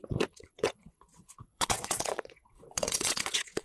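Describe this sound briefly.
Close-miked biting and chewing of chocolate-coated ice cream bars, some with a nut-studded shell.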